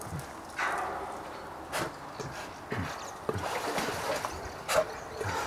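Brown bear shifting and standing up in a water-filled metal tub: water sloshing and splashing, with a few irregular knocks about a second apart.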